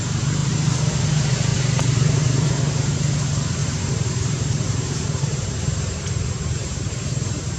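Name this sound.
vehicle engine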